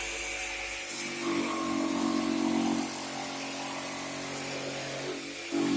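Small electric air compressor running steadily, a machine drone that grows louder near the end.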